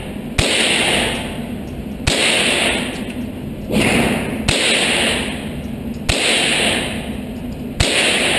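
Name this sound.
gunshot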